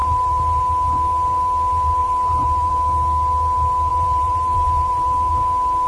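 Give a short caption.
A steady high-pitched sine test tone held unbroken, with a fainter lower tone and a low hum beneath it.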